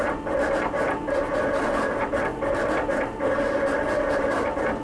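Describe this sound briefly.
Roland GX-24 servo-driven vinyl cutter cutting a design from heat-applied film: its motors give a steady whine as the blade carriage and the material shuttle back and forth, broken by quick, irregular ticks as they change direction.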